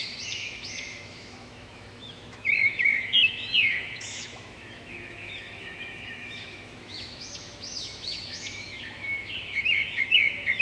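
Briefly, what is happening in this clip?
Many small birds chirping in a busy, overlapping chatter.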